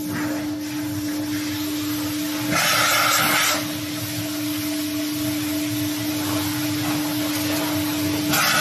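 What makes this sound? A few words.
stuffing machine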